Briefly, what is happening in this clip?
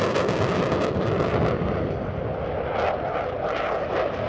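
Saab JAS 39 Gripen C fighter jet's engine running loud as the jet passes overhead.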